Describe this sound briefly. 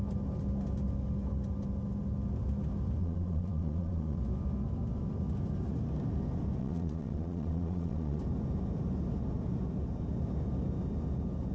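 Cabin noise of a CRJ900 jet rolling out on the runway after touchdown: a steady rumble of wheels and rushing air with the hum of its General Electric CF34 turbofans.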